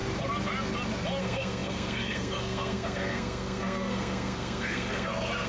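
Steady low drone of a ride train's engine running, with indistinct voices of people talking over it.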